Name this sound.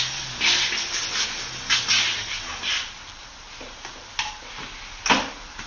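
electric motorcycle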